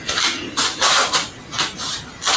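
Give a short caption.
Soft footsteps shuffling on a floor mat as a person turns and walks a few steps: about six faint, short scuffs.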